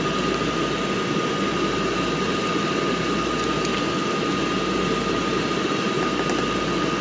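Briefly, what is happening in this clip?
Steady whir of a kitchen fan with a constant hum tone, over a pot of rice porridge simmering on the stove.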